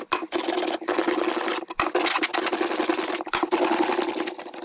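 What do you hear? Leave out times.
Cloth wiping and rubbing on a wooden box, with many scattered knocks and taps as the box is handled and set down.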